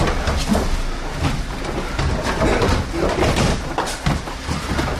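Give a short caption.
Irregular thuds and slaps of bodies rolling and landing on foam grappling mats.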